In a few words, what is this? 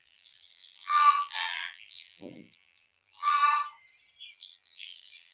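rooster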